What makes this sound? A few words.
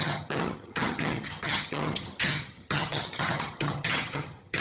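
tap dancing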